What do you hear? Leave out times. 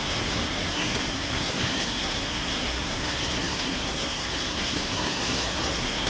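Steady rain falling.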